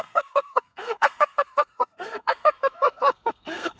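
A man laughing hard in quick, high 'ha-ha' bursts, about five a second, right after a thump at the very start.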